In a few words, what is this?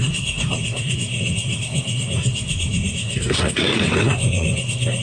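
insects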